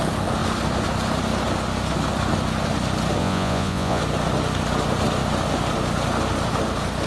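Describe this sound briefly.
Continuous splashing of a mass of fish thrashing at the water's surface in a lifted fish-cage net, with a small engine running steadily underneath.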